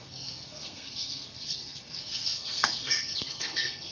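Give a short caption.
Yard sounds: a rapid, even run of short high chirps goes on throughout.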